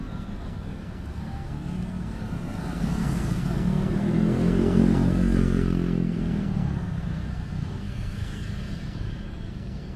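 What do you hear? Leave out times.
City street traffic: a steady low rumble of passing cars and motorbikes.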